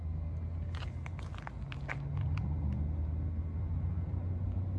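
A steady low mechanical hum, like a motor running, which steps up slightly in pitch about two seconds in. Footsteps on the concrete sidewalk click over it, mostly in the first half.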